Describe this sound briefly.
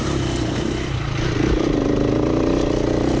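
Dirt bike engine running under load, its pitch rising and falling with the throttle and easing off briefly several times before pulling again.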